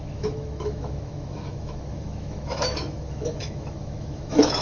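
Light clicks and taps of steel cookware and a spoon, with one louder metallic clank near the end, over a steady low hum.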